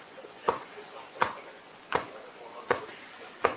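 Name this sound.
knocking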